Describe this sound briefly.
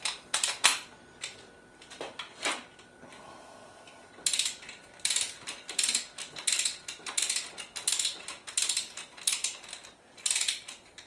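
Hand ratchet clicking as it runs down the connecting-rod cap nuts on a Ford 390 FE V8, snugging them before final torque. A few scattered clicks come first.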